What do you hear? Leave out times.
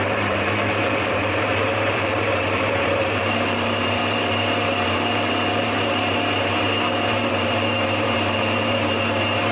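Vacuum blender's motor running steadily at high speed, blending mango, spinach, lime and water into a thick green smoothie.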